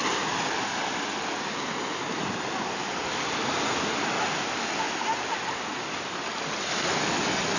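Small sea waves breaking and washing up on a sandy beach, a steady surf wash that swells louder about a second before the end.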